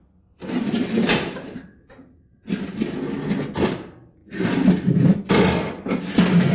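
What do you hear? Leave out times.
A metal lawn-tractor mower deck dragged and shifted across a concrete floor as it comes out from under the tractor.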